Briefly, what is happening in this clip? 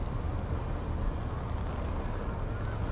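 Wind rumbling on the microphone: a steady low noise with no distinct events.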